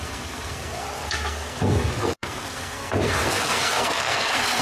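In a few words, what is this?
cooking rice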